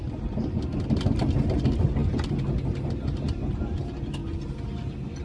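Cat 312EL excavator's diesel engine running steadily, heard from inside the cab, with scattered sharp clicks and rattles over it.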